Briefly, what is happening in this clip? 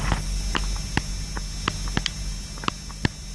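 A steady low hum with a scatter of sharp, separate clicks.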